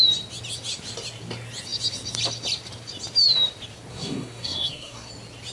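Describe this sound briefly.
Small birds at a feeder area calling.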